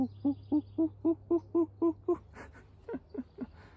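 A man imitating an owl's hooting with his voice: a quick, even run of about nine short hoots, roughly four a second, then a few fainter, shorter ones.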